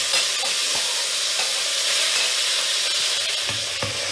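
Minced meat frying in a pot, sizzling steadily, with a couple of knocks from a wooden spoon stirring it.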